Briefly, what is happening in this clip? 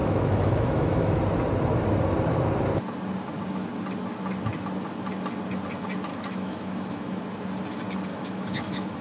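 Butter melting in a hot nonstick wok and starting to sizzle, with small crackles and pops, while a spatula pushes it around the pan.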